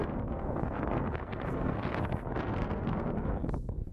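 Wind buffeting the microphone: a loud, steady rush of noise.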